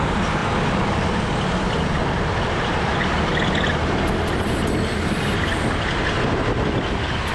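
Steady wind rush and engine and road rumble from a Honda Air Blade motor scooter riding through city traffic, even throughout with no distinct events.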